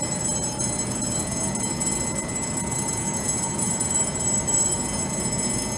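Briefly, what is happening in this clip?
Orange Taiwan Railways electric locomotive hauling a passenger train slowly along a station platform and coming to a stand, with a steady low rumble of wheels and running gear.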